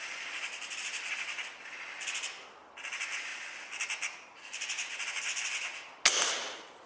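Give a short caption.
Magpie chattering in several bouts of rapid rattling calls.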